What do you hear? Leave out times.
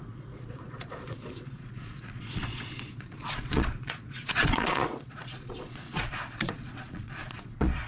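Steel control-cable strands rasping and clicking as they are pulled and tucked through the lay of the cable by hand during a splice.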